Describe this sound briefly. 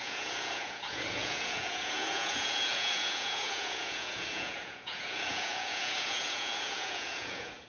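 An electric carving knife runs with a steady buzz as its twin reciprocating blades saw through angel food cake.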